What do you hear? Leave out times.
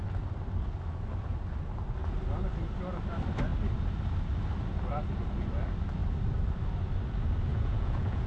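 A vehicle driving along a gravel forest road: a steady low engine and tyre rumble, with wind on the microphone and a few sharp clicks from stones and gravel.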